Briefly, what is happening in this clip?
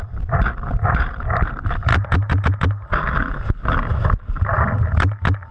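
Paintball markers firing in quick strings of sharp cracks, heard through a camera mounted on a paintball gun, over steady rumbling handling and movement noise as the player moves between bunkers.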